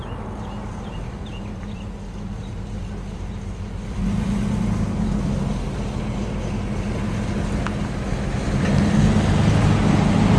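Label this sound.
crossing bell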